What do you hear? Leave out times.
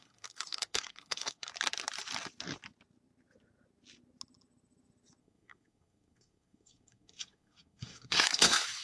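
Foil trading-card pack being torn open and its wrapper crinkled.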